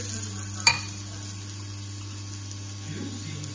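Drops of tempura batter sizzling faintly in shallow hot vegetable oil in a frying pan. These are test drops, and the oil is almost hot enough. A single sharp click comes about half a second in, over a steady low hum.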